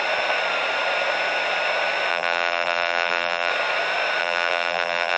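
A simple 27 MHz superregenerative receiver (one NPN transistor and an LM386 audio amplifier) hissing steadily from its speaker while tuned to single-sideband activity on CB channel 38, with a thin whistle that wavers slightly in pitch.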